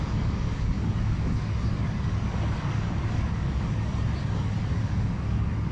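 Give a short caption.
Steady low rumble of wind buffeting the camera microphone, over the light wash of shallow surf water.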